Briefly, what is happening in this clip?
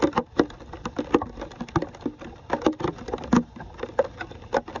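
Shallow floodwater splashing and pattering as hands scoop wet leaves and debris off a clogged street drain grate, in a dense run of sharp splashes and drips.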